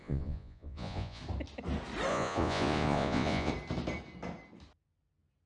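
A few seconds of loud, noisy commotion that stops suddenly. After a pause, a cat gives a short meow near the end.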